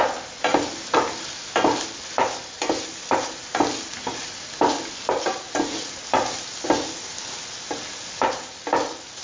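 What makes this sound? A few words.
stirring spoon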